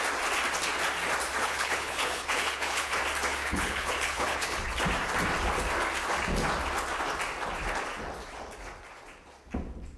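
Audience applauding, a dense patter of many hands that thins and dies away near the end, followed by a couple of knocks.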